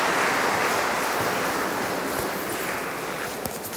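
Congregation applauding the end of the homily in a cathedral, the applause dense at first and gradually dying away.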